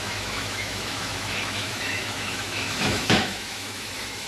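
Mushrooms sizzling steadily in a pan as the wine cooks off, with one sharp metal clank just after three seconds in as a frying pan knocks against the stovetop.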